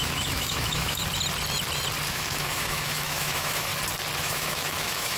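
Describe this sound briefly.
Boneless chicken thigh pieces sizzling steadily as they fry in oil, margarine and BBQ sauce in a non-stick pan, being turned until golden brown.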